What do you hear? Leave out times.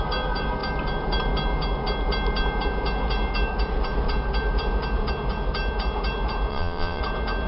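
Freight train rolling past a grade crossing: a steady rumble and rattle of the cars, with a steady high-pitched tone above it.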